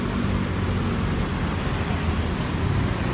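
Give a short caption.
Steady low rumble of road-vehicle traffic, engine and tyre noise, growing slowly louder.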